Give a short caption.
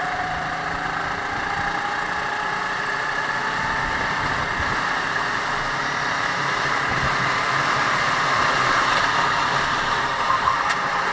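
Racing kart engine heard onboard at racing speed.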